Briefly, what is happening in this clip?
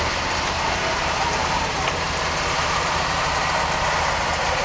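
Diesel locomotive of a standing passenger train idling, a steady low rumble with a fast, even throb.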